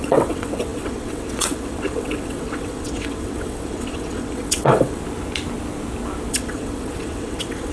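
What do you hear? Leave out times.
Close-miked eating of a mango habanero chicken wing: quiet chewing broken by short, sharp, wet mouth clicks and lip smacks.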